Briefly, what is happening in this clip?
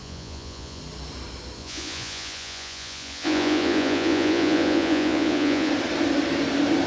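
Drywall texture hopper gun spraying on compressed air.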